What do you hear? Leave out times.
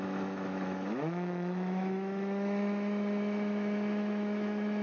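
Radio-controlled model airplane's engine heard from a camera aboard the plane, running with a rush of wind.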